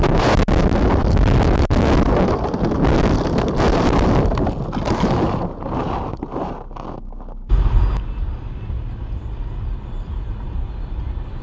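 Vehicle crash heard from a dash camera: a sudden burst of loud crashing and scraping noise that goes on for several seconds and slowly dies away. A sharp thump comes about seven and a half seconds in, followed by a steady low vehicle rumble.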